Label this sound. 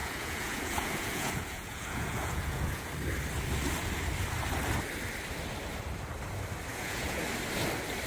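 ocean waves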